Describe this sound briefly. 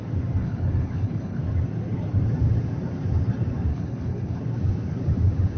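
Steady low road rumble of a moving car heard from inside the cabin.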